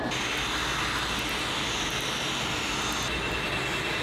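Steady rushing air from a cold-air skin cooler blowing on the skin during laser tattoo removal. A faint high steady tone joins about three seconds in.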